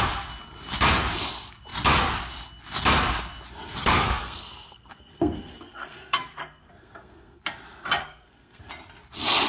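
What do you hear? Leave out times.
Sledgehammer blows on a hammer wrench fitted to an OTC hub puller's centre screw, steel on steel with a short ring after each hit. Fainter knocks come first.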